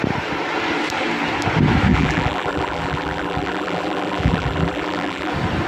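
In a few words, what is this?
piping bag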